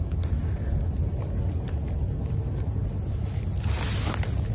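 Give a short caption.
Steady high-pitched chorus of insects, with a steady low rumble underneath.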